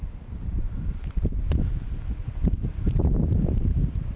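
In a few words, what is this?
wind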